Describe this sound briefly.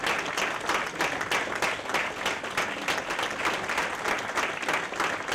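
Audience applauding steadily.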